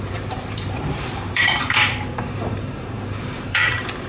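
Three sharp clinks against a glass baking dish as a whole sea bream is handled in it: two close together about one and a half seconds in, and one more near the end.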